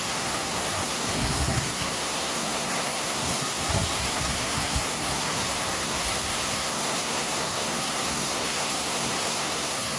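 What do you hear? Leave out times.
Artificial waterfall.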